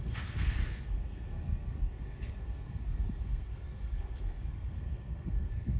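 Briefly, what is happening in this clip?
BNSF diesel-electric freight locomotives running with a steady low rumble, heard from inside a car.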